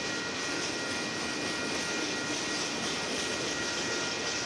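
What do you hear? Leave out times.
A Union Pacific mixed freight train's cars rolling past close by, a loud steady rumble and rattle of wheels on rail. Several steady high-pitched tones run underneath it.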